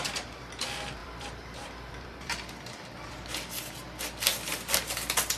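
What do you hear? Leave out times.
HP inkjet all-in-one printer running as it prints and feeds pages, with paper rustling and tearing as a cat paws and pulls at the sheets coming out.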